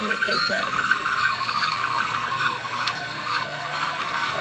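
Steady, dense chirring of an evening insect chorus, holding one even pitch throughout.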